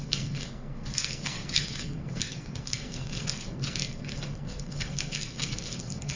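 Aluminium foil being crumpled and pressed tight by hand around a wire armature: a run of irregular crinkling crackles.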